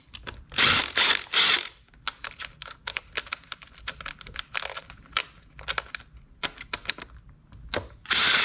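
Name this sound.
cordless drill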